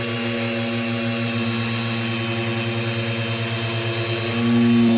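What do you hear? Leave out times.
Long-throw dual-action polisher running steadily, working a microfiber cutting pad with cutting compound over the paint: a steady hum with a rapid flutter.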